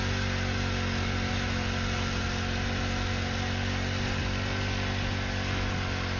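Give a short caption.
Gas-powered ice auger pull-started, catching on the pull and settling into a steady idle.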